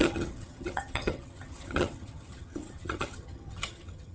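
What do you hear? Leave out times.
Kitchen bowls and utensils clinking and knocking on the counter while garlic is handled.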